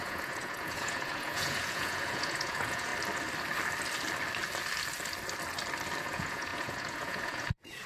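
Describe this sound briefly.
Taro root pieces deep-frying in hot groundnut oil in a kadai: a steady sizzle and bubbling of the oil.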